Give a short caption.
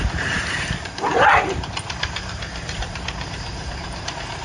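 Dog barking.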